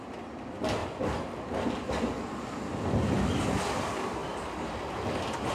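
Hong Kong double-decker electric tram running along its street track, heard from on board: a steady rumble and rattle with irregular clacks from the wheels on the rails.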